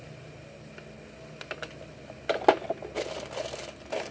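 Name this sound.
rooster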